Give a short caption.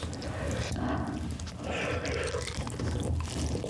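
Close-miked chewing and slurping of saucy glass noodles: a dense, continuous run of wet mouth clicks and smacks.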